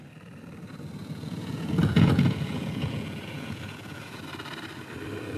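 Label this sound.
rumble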